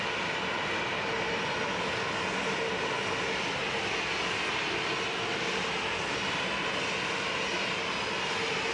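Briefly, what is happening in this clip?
Boeing 737-800's CFM56-7B turbofan engine running steadily, a jet whine with a held hum.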